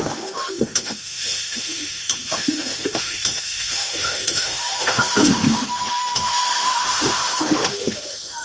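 Sliced onions and ginger-garlic paste sizzling in hot oil in a karahi, stirred with a metal spatula that scrapes and clicks against the pan. The sizzle comes up suddenly at the start as the stirring begins.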